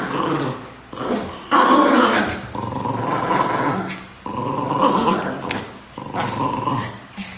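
Pinscher dogs growling in repeated bouts of a second or two, with short breaks between, as they play tug-of-war over a stuffed toy.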